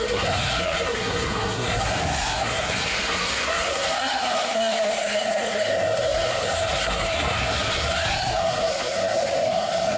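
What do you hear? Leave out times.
FPV racing quadcopter's electric motors whining, the pitch rising and falling constantly with the throttle.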